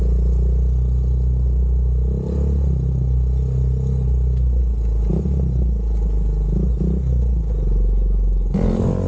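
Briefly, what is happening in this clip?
ATV engine running while the quad is ridden along a street.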